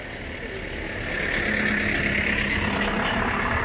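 A vehicle driving past close by, its engine and tyre noise growing louder about a second in and staying loud.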